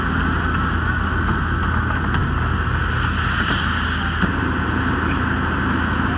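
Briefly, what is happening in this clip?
Steady drone of a fire engine's motor running its pump, under a continuous hiss of a hose stream spraying the building.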